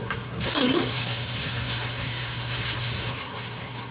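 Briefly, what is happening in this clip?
Tofu slices and egg-coated king oyster mushroom slices sizzling as they pan-fry in oil for jeon.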